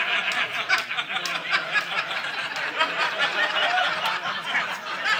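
Comedy club audience laughing together at a punchline: many voices at once in a steady wave of laughter.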